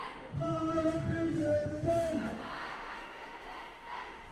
berlin: kottbusser damm - pro Mursi demonstration
demonstration pro Mursi and the muslim brotherhood, Berlin Kottbusser Damm, Saturday evening.
(Sony PCM D50, DPA4060)